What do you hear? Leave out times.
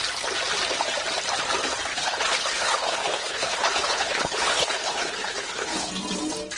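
Tap water pouring into a steel bowl of raw chicken pieces as they are washed and rubbed by hand, the water splashing and sloshing.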